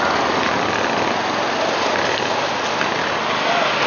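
Steady rushing of a flooded river, its fast, swollen muddy water making an even, unbroken noise.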